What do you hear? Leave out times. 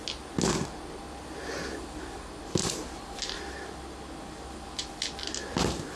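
Two dice being handled and rolled onto a game board, heard as a few scattered sharp clicks and taps.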